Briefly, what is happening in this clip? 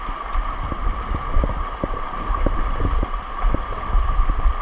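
Muddy river water rushing steadily over rocks, with irregular splashes of legs wading through it and a low rumble of wind on the microphone.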